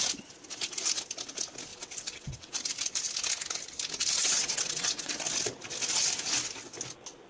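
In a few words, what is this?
plastic bag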